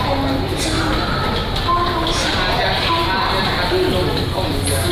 Taitung Station, Taiwan - In the station
Walking In the station